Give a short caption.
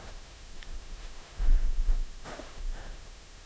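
Soft handling of a tarot card being laid on a cloth-covered table: faint rustles and light taps.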